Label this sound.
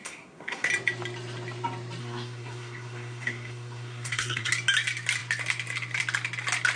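cocktail shaker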